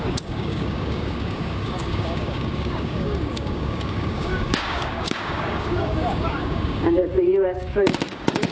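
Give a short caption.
Blank gunfire from rifles and machine guns in a reenacted firefight: scattered single shots and rapid bursts throughout.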